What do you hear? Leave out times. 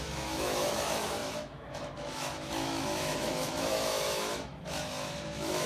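Handheld electric percussion massager with a red infrared lamp head running against a person's lower back: a steady motor buzz whose pitch shifts as the head is pressed and moved, with brief dips in level several times.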